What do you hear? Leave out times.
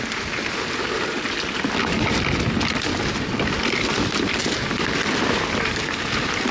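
Electric mountain bike riding over rough backcountry singletrack: a steady crackle of tyres on gravel, roots and scrub, with many short knocks and rattles from the bike, its rear derailleur taking knocks.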